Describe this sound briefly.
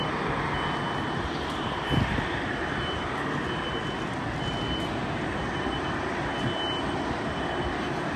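Steady airport background noise.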